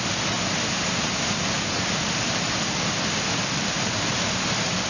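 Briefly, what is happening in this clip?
Whitewater waterfall rushing over rocks: a loud, steady, unbroken rush of falling water.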